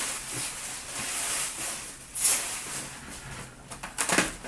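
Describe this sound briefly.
Hands handling cardboard trading-card boxes and packs: rustling, with a few short light knocks scattered through.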